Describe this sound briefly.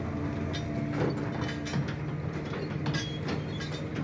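Excavator's diesel engine running steadily, with irregular clanks and rattles of rubble and metal as its hydraulic demolition attachment works the debris.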